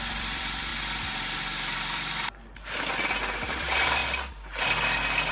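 Power drill with a step drill bit boring a hole through a steel exhaust pipe for an O2 sensor bung, in three runs of a few seconds with short stops between, the later runs louder and harsher.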